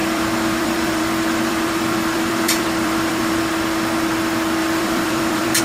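Steady electrical hum from the AC test bench, one even tone over a hiss. A sharp click comes about every three seconds, as the applied test voltage steps from one level to the next.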